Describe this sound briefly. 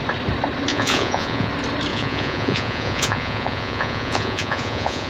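Heavy truck's diesel engine running steadily at low speed while the truck reverses a few meters, heard from inside the cab.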